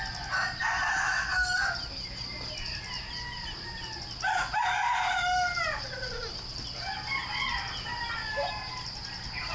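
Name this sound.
rooster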